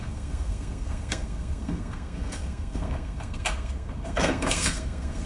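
Hotel room door being unlocked and opened: a few faint clicks from the lock, then a louder latch-and-handle clatter near the end as the door opens.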